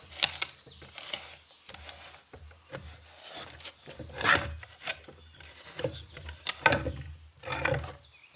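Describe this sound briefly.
Hand tools working a wooden bellows board, making irregular wooden knocks and scraping.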